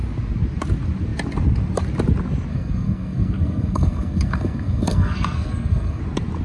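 Tennis ball being hit and bounced on a grass court: several sharp, short pops spread through, the loudest about one and a half seconds in. Under them runs a low rumble of wind on the microphone.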